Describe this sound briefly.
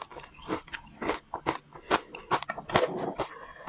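Crunching and chewing of a mouthful of crushed ice mixed with matcha powder, heard close up through a clip-on microphone.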